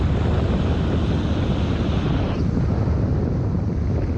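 Wind rushing over an action camera's microphone on a moving Suzuki GSX1200 Inazuma motorcycle, with the bike's engine running underneath. The higher hiss eases a little over halfway through.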